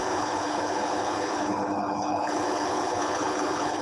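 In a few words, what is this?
wood lathe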